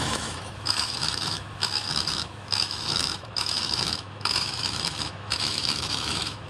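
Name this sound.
wood lathe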